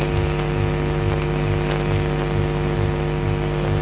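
Steady low electrical hum, like mains hum picked up in the recording, with a faint throb pulsing about two to three times a second.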